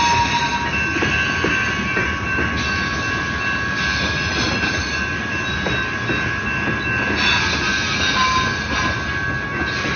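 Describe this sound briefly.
Freight train cars rolling past at a grade crossing: a steady rumble and clatter of steel wheels on the rails, with a continuous high-pitched wheel squeal over it.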